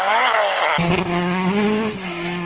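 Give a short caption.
Ford Escort rally car engine at high revs as the car passes at speed.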